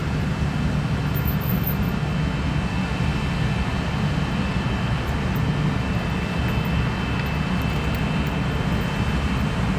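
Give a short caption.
New Holland combine harvester running steadily while cutting and threshing wheat: an even low engine drone with a faint high whine on top.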